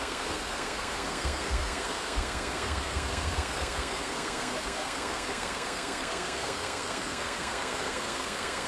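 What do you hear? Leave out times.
Small waterfall splashing down a rock face into a pool: a steady, even rush of falling water.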